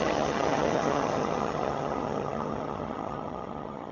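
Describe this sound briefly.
Steam locomotive approaching without stopping.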